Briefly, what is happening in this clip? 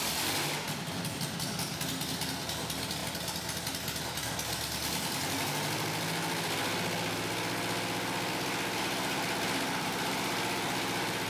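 Lycoming IO-360 four-cylinder, horizontally opposed aircraft engine running under load on an engine dynamometer, exhausting through short open stacks.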